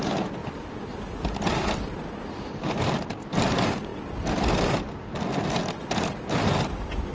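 Domestic sewing machine stitching in short runs, stopping and starting about once a second, as layers of fabric and buckram are fed under the presser foot.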